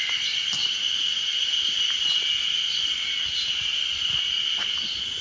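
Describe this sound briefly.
A steady, high-pitched chorus of insects buzzing.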